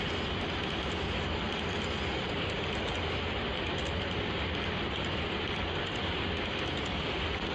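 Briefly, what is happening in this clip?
Model double-stack container train rolling past on its track: a steady rolling rumble with a quick, irregular clicking of the cars' wheels over the rails.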